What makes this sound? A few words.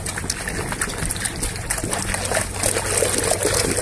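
water splashing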